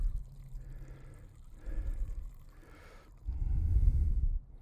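Water trickling from the opened valve of a bee waterer into its charcoal filling. Low rumbling bursts cut across it, the loudest lasting about a second, some three and a half seconds in.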